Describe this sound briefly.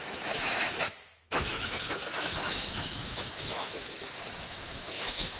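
Compressed-air blow gun hissing in long blasts, blowing dirt off a string trimmer's engine.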